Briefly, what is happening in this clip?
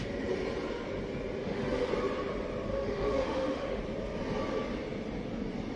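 Double-deck suburban electric train running past along the platform, a steady rumble of wheels and running gear.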